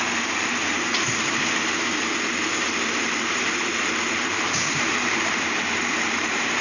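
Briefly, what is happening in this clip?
Diesel engine of a trailer-mounted concrete pump running steadily under load while pumping concrete.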